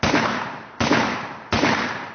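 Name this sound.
revolver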